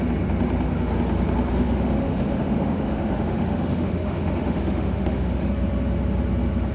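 Aircraft tug's engine running steadily at low speed while towing a jet trainer on a tow bar, with a faint steady whine over the engine's low drone.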